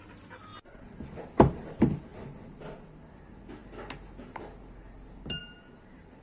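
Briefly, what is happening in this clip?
A metal spoon clinks against glass dessert bowls, with a few sharp knocks on a wooden table.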